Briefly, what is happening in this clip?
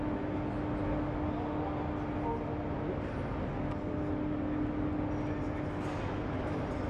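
Overhead bridge crane running while it carries a heavy suspended load.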